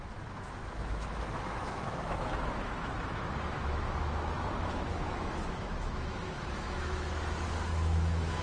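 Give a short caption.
Street traffic.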